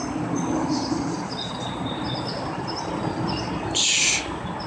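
Small birds chirping in short, high calls over a low background hum, with a brief hiss about four seconds in.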